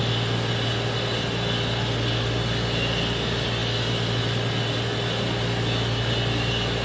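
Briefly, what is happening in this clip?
Electric fan running with a steady hum: a low drone, a steady higher tone and an even hiss that hold unchanged throughout.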